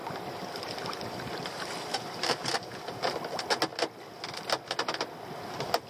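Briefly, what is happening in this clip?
Sea and wind around a small open boat, with scattered sharp knocks and clicks as a lobster pot's rope is hauled by hand over the gunwale and the pot is brought up alongside.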